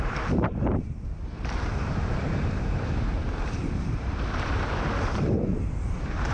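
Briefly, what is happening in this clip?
Wind buffeting an action camera's microphone as a Canyon Strive enduro mountain bike is ridden fast down a dirt trail, mixed with its tyres rolling over dirt and the bike rattling. The noise is steady and loud, dropping away briefly several times.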